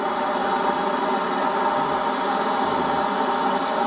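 Handheld gas blowtorch running with a steady hiss, its flame held into the open end of a perforated pellet-smoker tube to light the wood pellets.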